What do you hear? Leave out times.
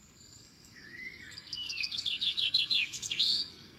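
A songbird singing outdoors over a faint background hiss that swells up from silence.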